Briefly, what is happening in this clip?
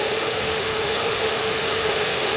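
A steady, even hiss with a faint low hum from a stovetop where a pot of mushrooms is stewing.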